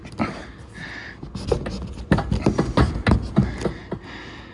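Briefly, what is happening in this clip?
Scattered clicks, knocks and rubbing as a rubber hose is crammed onto a plastic barbed elbow fitting and a small hose clamp is worked into place by hand.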